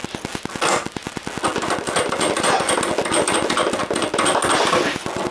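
Small steel bearing-puller parts clicking and rattling against each other as the puller is fitted under a bearing race, with one sharp metallic click about half a second in.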